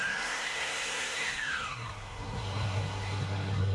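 Ski-Doo Formula snowmobile's two-stroke engine running as the machine passes close by. Its pitch rises, then drops steeply about two seconds in, settling into a lower, steady drone with a strong low rumble.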